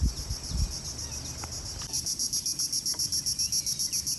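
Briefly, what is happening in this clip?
Insects calling from the riverside forest.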